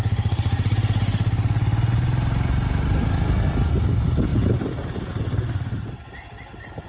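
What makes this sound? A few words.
motorcycle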